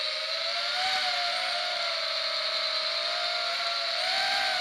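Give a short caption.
Brushless motors and propellers of a QAV250 racing quadcopter, heard from on board.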